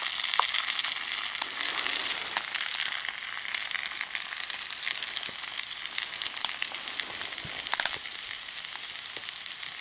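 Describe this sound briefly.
Onions in butter sizzling softly in a cast-iron skillet over a wood fire, with a few sharp pops.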